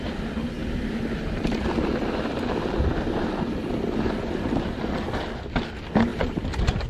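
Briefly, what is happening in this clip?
Mountain bike running down a dirt downhill trail: a steady rush of tyre and wind noise on the camera mic.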